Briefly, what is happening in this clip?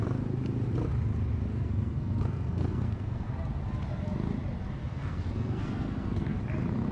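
Street traffic: motorcycle tricycles and other vehicles running along the road in a steady low rumble, with people's voices in the background.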